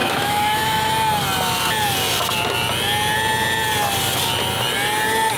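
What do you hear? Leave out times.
Electric food slicer running, a steady motor whine whose pitch wavers slightly as a peeled sweet potato is pushed through the rotating blade.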